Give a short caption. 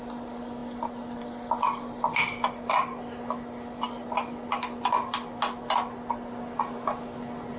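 Wooden spatula scraping and tapping against a metal can as thick canned sweet adzuki beans are scraped out into a saucepan, a scatter of irregular taps and scrapes.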